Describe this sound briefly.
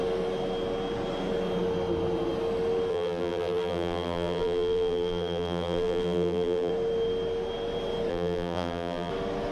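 Hoover upright vacuum cleaner running steadily on carpet: a constant motor hum with a thin high whine over the rush of air.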